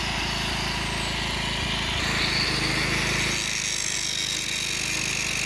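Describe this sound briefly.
Handheld electric angle grinder with an abrasive disc grinding a steel rail, a loud steady whine over the grinding noise.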